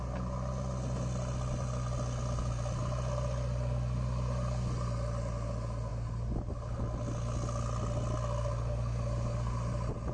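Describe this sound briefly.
A heavy diesel engine running steadily at a low idle.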